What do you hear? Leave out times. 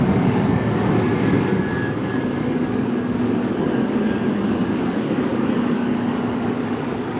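Motor grader's diesel engine running, heard first from outside as the machine works.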